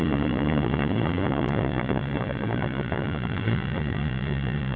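2023 Triumph Speed Twin 900's parallel-twin engine through its stock exhaust, running steadily while the bike rides along, picked up by a helmet-mounted mic.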